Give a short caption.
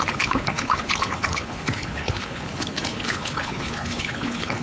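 A dog eating from a bowl.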